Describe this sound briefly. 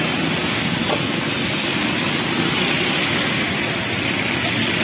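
Steady street noise with motor traffic, including motorcycles, running throughout.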